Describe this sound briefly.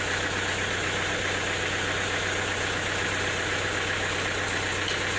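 Band sawmill running steadily, its blade sawing through a log.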